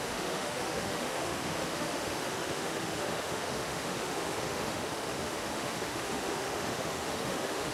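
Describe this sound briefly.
Mountain stream rapids: white water rushing steadily over rocks in an unbroken, even rush.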